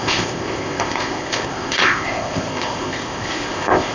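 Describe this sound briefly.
A few sharp clicks and knocks over quiet room tone.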